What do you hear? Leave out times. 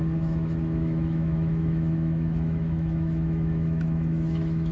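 Airbus A320 cabin noise: a steady drone of the engines and airflow with a strong low hum, unchanging throughout. A few faint rustles of the glossy inflight menu's pages being turned.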